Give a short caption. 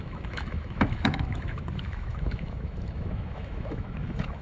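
Wind rumbling on the microphone over water lapping at a fishing kayak, with scattered sharp clicks.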